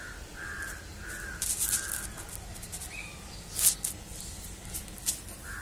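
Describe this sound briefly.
A crow cawing outside the window.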